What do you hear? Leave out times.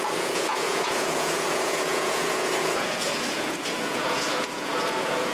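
Food sizzling in a wide cauldron-lid pan.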